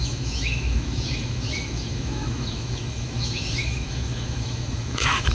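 Small birds chirping outside, a scatter of short, quick chirps over a steady low hum. A single sharp click about five seconds in.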